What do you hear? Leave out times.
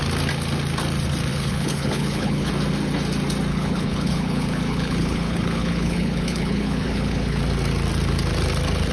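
Ariens track-drive two-stage snowblower engine running steadily as the auger and impeller throw snow.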